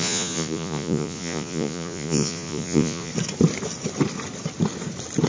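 Footsteps of people walking with a donkey on a dry, stony dirt path: an uneven run of soft knocks and scuffs from feet and hooves on loose rock.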